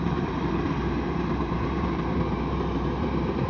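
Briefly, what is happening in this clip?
A tracked rice combine harvester's engine and machinery running steadily while it harvests.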